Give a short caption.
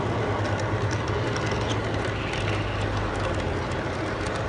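G-scale model train running on outdoor track, heard from a camera riding on one of its cars: a steady rolling rumble of wheels and motor.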